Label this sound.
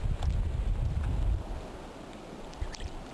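wind, water splashing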